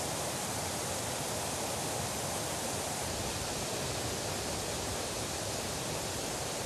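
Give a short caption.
Steady, even rushing of a large waterfall, a constant wash of falling water with no breaks.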